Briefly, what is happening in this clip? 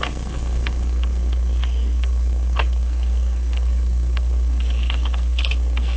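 Irregular light clicks and taps of metal clock-movement parts being handled and fitted together, over a steady low hum.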